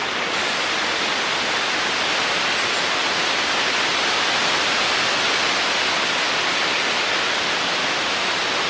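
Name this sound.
ambient noise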